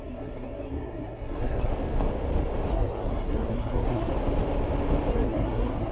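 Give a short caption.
Triumph Tiger Explorer 1200's inline three-cylinder engine pulling on the road, its pitch climbing repeatedly as it accelerates through the gears and dropping back at each shift, over a steady low rumble.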